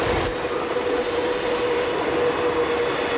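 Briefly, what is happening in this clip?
Freight cars of a Conrail freight train rolling past on curved track, a steady rumble with wheel clatter.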